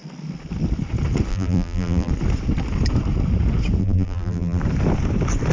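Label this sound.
mountain bike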